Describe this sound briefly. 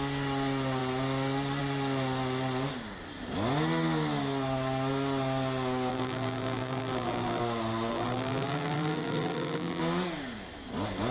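Two-stroke chainsaw running at cutting speed through a wooden barn post.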